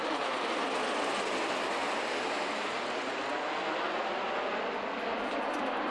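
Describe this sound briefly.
MV-22 Osprey tiltrotor flying past overhead with its nacelles tilted up: a loud, steady rush of its twin proprotors and turboshaft engines. A slowly shifting, phasing quality comes and goes as it passes.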